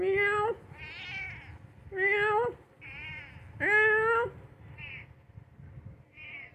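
A domestic cat and a person imitating it trading meows back and forth. Three loud meows, each rising in pitch and then held, alternate with softer meows, and the last ones are fainter.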